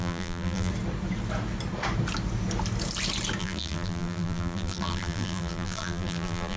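A hand squeezing and turning raw chicken slices in a wet marinade: soft, scattered wet squelches and drips over a steady low hum.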